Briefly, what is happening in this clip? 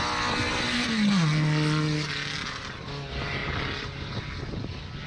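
A race car passes at speed under power.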